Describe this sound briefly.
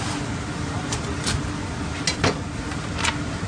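A long knife blade pressed down through a pizza crust and knocking against the pizza peel beneath.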